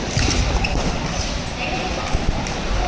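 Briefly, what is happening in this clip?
Background chatter in a large sports hall, with a few dull thumps.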